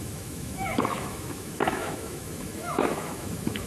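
Tennis rally: racket strikes on the ball, three sharp pops, the serve about a second in, the return under a second later and another shot about a second after that. Faint court ambience lies underneath.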